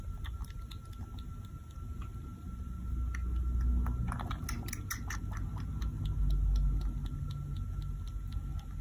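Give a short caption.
Kitten suckling milk from a feeding bottle's nipple: faint, rapid wet sucking and smacking clicks coming in clusters.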